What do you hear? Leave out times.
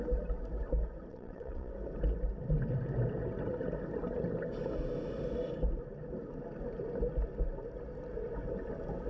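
Scuba diver's underwater breathing heard through a camera housing: a steady muffled rumble and hum.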